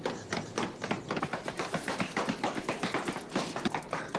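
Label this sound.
footsteps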